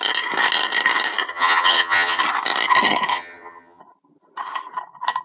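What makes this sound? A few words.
mini eggs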